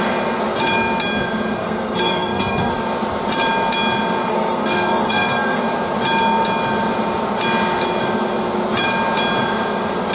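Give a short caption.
Level-crossing warning bell.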